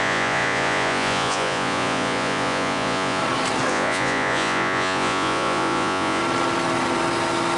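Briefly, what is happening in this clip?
Hydraulic power pack for an H-beam pile extractor running steadily, an engine hum with several steady tones.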